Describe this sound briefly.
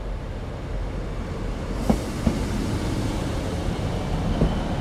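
British Rail Class 153 diesel multiple unit running into a station platform.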